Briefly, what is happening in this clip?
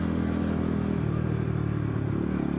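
Rusi Korak 110 motorcycle engine running under way, picked up by an action camera riding on the bike.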